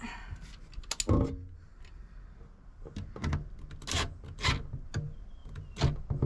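Metal clicks, knocks and scraping as a steel drawer slide and its screws are handled and fitted into a fridge slide frame, with a loud knock about a second in and sharp clicks every half second or so after that.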